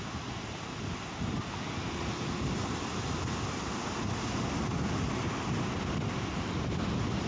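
Ocean surf breaking and washing up the beach in a steady rush, with wind buffeting the microphone in irregular low gusts.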